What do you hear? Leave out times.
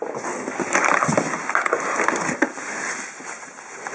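Packaging being handled while unpacking a cardboard box: crinkling plastic wrap and cardboard, with a few sharp clicks and knocks.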